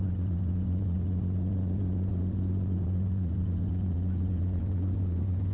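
Robinson R22 helicopter in steady flight, heard from inside the cabin: its engine and rotors make a loud, steady low drone with no change in pitch.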